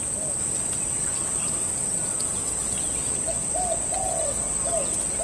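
Bird-park ambience: a steady high insect drone throughout, with an unseen bird giving a quick series of short arched hooting notes from about three and a half seconds in, and scattered short high bird chirps.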